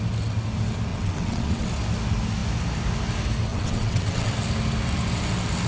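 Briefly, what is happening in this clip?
Steady machinery hum on an airport apron beside a parked Fokker 70 jet: a deep, even drone with an airy hiss over it.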